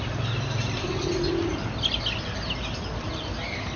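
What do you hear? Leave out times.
Caged birds, zebra doves among them: wings flapping, many short high chirps and a few soft coos over a steady low hum.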